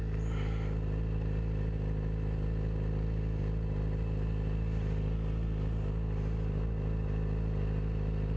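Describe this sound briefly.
Yamaha R6 600cc inline-four sport-bike engine idling steadily while stopped.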